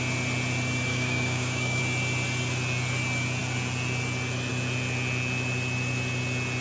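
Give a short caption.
Haas VF-3YT/50 CNC vertical mill running with coolant spraying inside its enclosure: a steady low hum with a high whine over an even hiss.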